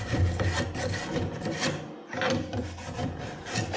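Hand wire brush scrubbing over aluminum TIG weld beads in quick back-and-forth strokes, about three a second, with a brief pause about two seconds in.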